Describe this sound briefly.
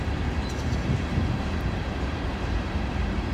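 Norfolk Southern freight train's covered hopper cars rolling past: a steady rumble of steel wheels on rail.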